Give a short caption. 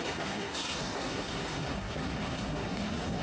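Pakistan Railways passenger coach running along the track, heard from an open coach window.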